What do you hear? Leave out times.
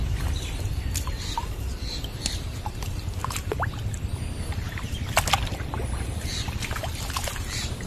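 Water trickling and splashing in scattered small splashes and drips, over a steady low hum.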